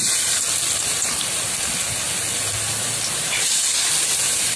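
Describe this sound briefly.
Banana-stem fritter batter sizzling as it deep-fries in hot oil in a wok.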